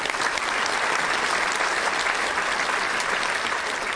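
Applause: a crowd of many hands clapping steadily.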